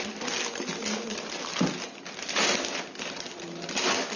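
Clear plastic packing bag crinkling as hands handle it and work it open, in several separate rustles, the loudest about two and three and a half seconds in.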